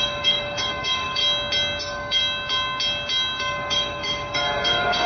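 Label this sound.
crossing bell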